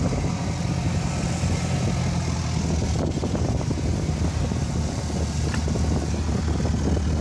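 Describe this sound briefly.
Light single-engine propeller aircraft taxiing past, its piston engine and propeller running at low taxi power as a steady drone with a constant low hum.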